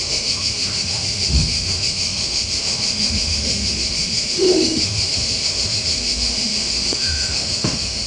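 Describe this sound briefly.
A steady, high, evenly pulsing chorus of insects, with a few faint clicks.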